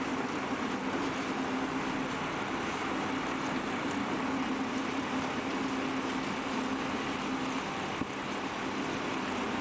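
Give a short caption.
Renault 103-54 tractor running steadily, driving a Keenan Easi-feeder 115 diet wagon, whose paddles are churning silage. The hum is continuous.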